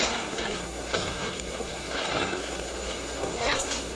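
Creaking of a wooden cross and rope under strain, with a few scattered sharp knocks: just after the start, about a second in, and near the end.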